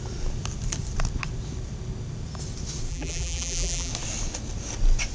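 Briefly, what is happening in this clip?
Scattered small clicks and rustling.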